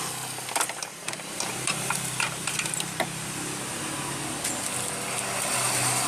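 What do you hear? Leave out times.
Scattered metallic clicks and knocks as a Honda Civic's clutch master cylinder and its fittings are handled and pulled free from the firewall.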